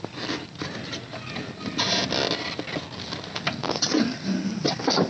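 Hands working wiring and plastic fittings on a motorbike beside its battery: faint rustling and handling noise, with a few sharp clicks and knocks about four and five seconds in.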